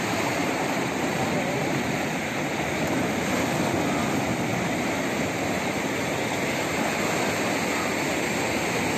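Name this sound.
surf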